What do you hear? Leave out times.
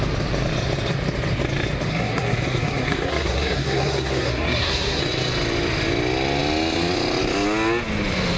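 Kawasaki Ninja 150 two-stroke motorcycle accelerating from a stop.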